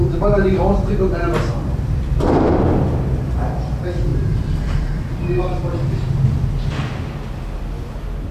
Köln, Maastrichter Str., backyard balcony - balcony, plumber, artificial thunderstorm
Tue 05.08.2008, 12:20
a plumber tries to repair the water-tap in my bathroom, producing a mess first, then blaming others about it. meanwhile, a plane crosses, and a heavy thunderstorm comes out of the film studio's open window below. the sky is blue and it's hot...
Köln, Deutschland, 5 August 2008, ~12:00